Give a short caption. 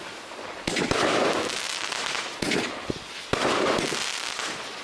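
Empire 36-shot firework barrage cake firing: sharp launch bangs in quick succession over a continuous crackling hiss, with a few short breaks between volleys.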